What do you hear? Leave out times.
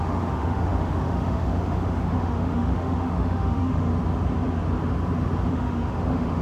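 Steady wind rush and road noise from a Mazda Miata driving with the top down, a low rumble of the car underneath.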